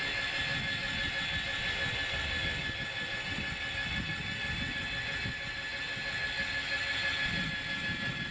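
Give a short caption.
Electric seat lift's motor running with a steady whine as it slowly raises a seated rider, over an uneven low rumble.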